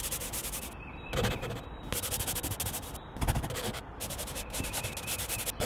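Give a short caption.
Soft pastel scratching and rubbing across sketchbook paper, in short strokes that keep stopping and starting.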